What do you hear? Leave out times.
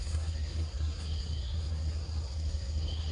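Insects chirring in a steady high-pitched drone, over a constant low rumble, with a few faint scattered clicks and rustles.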